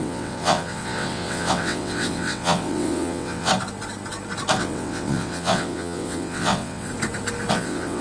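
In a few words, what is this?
paintbrush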